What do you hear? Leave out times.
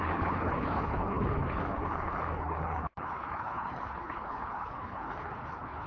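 Outdoor background noise.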